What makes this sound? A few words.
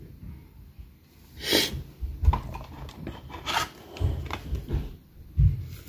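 card sleeve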